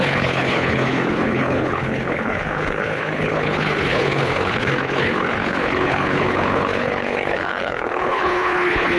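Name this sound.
motorcycle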